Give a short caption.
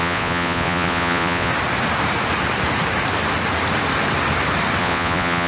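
Floodwater pouring fast over a road edge, a steady rush of strong moving water.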